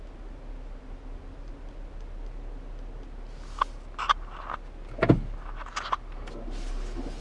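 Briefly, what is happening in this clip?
Cabin sound of a 2014 Jeep Cherokee Trailhawk moving off slowly: a steady low engine and road hum.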